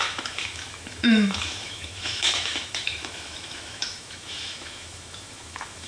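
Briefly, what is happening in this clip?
Metal fork clicking and scraping against a plastic meal-prep container as food is scooped, with quiet chewing.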